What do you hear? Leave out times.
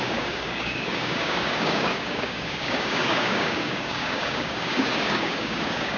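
Small lake waves washing on the shore, with wind blowing on the microphone.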